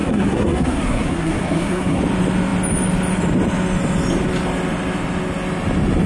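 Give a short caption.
Diesel engine of a JCB 540-170 telehandler running steadily with a low, even drone. Irregular gusts of wind buffet the microphone.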